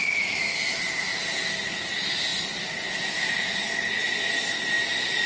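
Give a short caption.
Military jet engines idling and taxiing: a high, steady turbine whine over a rushing jet noise.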